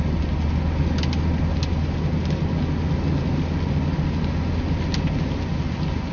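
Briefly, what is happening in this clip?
Cabin sound of a Mazda MX-5 Miata 1.8 driving on wet city streets: the four-cylinder engine's low drone under a hiss of tyres on wet road and rain on the car, with a few sharp clicks.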